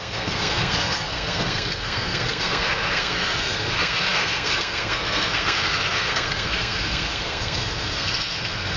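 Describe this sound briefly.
Slow freight train of covered hopper cars rolling past, its steel wheels clicking over the rail joints, with wind buffeting the microphone.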